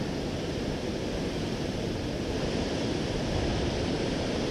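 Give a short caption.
Steady rush of whitewater spilling over a low-head dam on a river, heavy and deep in tone.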